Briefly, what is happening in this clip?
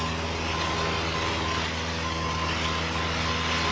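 Cessna 172N's four-cylinder Lycoming engine and propeller running steadily at full power in the climb just after takeoff, heard from inside the cabin.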